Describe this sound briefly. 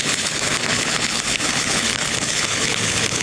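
Electric arc welding on a round metal pipe: the arc crackles and sizzles steadily and without a break.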